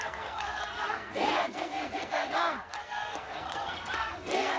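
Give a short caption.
A large crowd shouting and cheering, many voices overlapping.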